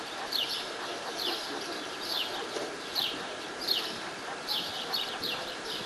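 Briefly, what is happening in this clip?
A small bird chirping over and over.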